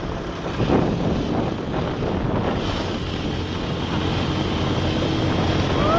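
Motor tricycle running along a road: a steady engine drone mixed with rushing wind and road noise. A voice starts a long, held call near the end.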